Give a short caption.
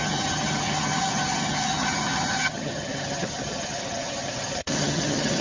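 Band sawmill running and cutting a western red cedar log into 15 mm boards: a loud, steady machine noise with a few held whining tones.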